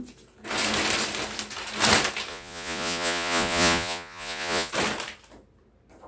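Clear plastic packaging bag crinkling and rustling as it is pulled off a folded duvet, stopping about five seconds in.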